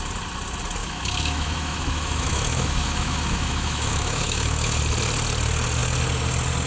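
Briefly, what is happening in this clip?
Diesel tractor engines running as one tractor tows another out of deep mud.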